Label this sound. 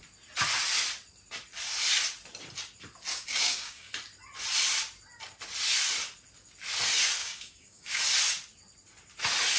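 sweeping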